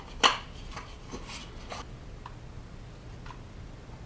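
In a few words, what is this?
plastic parts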